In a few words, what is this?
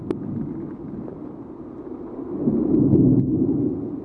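rainstorm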